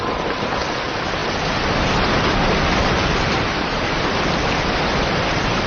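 Steady rain falling, an even wash of noise without breaks.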